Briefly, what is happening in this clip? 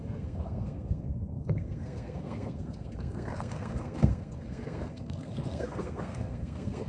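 Small boat being rowed through backwater: a steady low wash of water with a few sharp knocks of the oar against the boat.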